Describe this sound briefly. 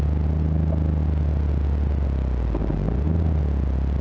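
A 4x4 truck's engine heard from inside the cab, running at low speed with a steady low drone as the truck creeps forward off-road.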